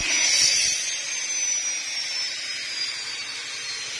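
A machine running, with a steady hiss and a thin high whine that slowly falls in pitch.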